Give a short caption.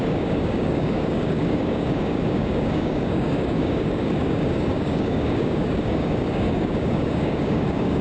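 Steady, loud rush of a small inflatable boat running fast over calm sea: wind on the action camera's microphone over the drone of the boat's motor.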